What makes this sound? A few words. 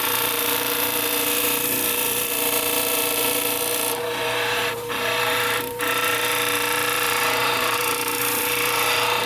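model trimmer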